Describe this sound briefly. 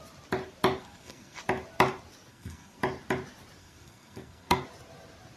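A pen writing on a sheet of paper lying on a wooden table.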